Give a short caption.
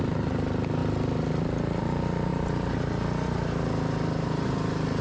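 Motorkart's small engine running steadily at low speed, heard from on board, as the kart rolls slowly on light throttle.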